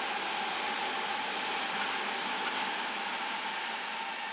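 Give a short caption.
Seibu 6000-series electric train pulling out and running past.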